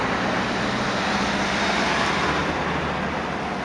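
City street traffic noise, with a nearby engine running at idle; its low hum fades out about three quarters of the way through.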